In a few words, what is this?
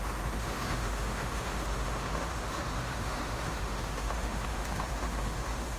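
acid sizzling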